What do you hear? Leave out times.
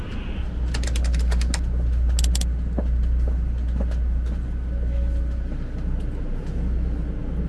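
Cabin noise of the 500 Series Hello Kitty Shinkansen running: a steady low rumble.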